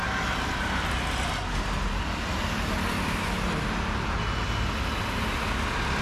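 Steady road traffic noise: vehicles running along a nearby road.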